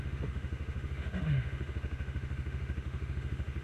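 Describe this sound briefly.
Single-cylinder four-stroke ATV engine idling steadily.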